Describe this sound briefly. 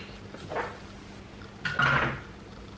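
A spatula scraping and knocking against a stainless steel mixing bowl as cake batter is scraped out into a baking tin: irregular clinks and scrapes.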